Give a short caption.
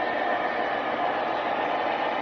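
MTH Premier O gauge BNSF diesel locomotive running on three-rail track, its Proto-Sound system playing a steady diesel engine drone through the model's speaker.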